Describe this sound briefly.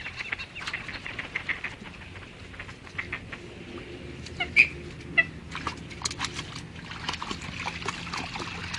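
Wild ducks quacking over and over, with scattered splashes in the water from a dog wading and swimming after them.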